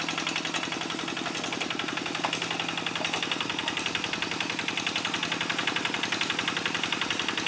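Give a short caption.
Kubota RD 85 DI-2S single-cylinder diesel of a hand tractor chugging steadily under load while it drags a cage-wheel harrow through wet paddy mud.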